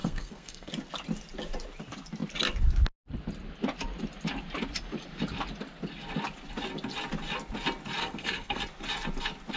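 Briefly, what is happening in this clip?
Irregular clicks, taps and light metallic knocks from hand tools and engine parts being handled as a small two-stroke engine is put back together.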